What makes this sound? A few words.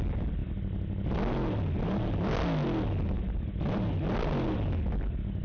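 motorcycle engine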